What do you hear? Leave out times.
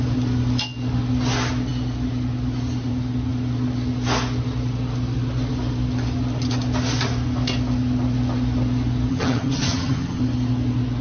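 Steady low machine hum, with scattered sharp clicks and knocks over it.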